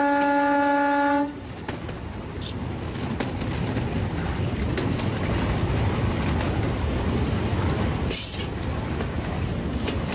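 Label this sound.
train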